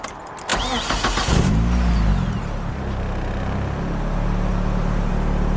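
Nissan S13's four-cylinder engine cranked on the starter, catching about a second later with a brief rev flare, then settling into a steady idle. It starts and runs with the idle air control valve reconnected.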